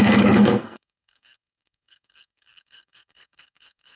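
Pro Sew sewing machine stitching a seam at speed, its motor holding one steady pitch, then stopping suddenly about a second in. After that only faint, quick, even ticks remain.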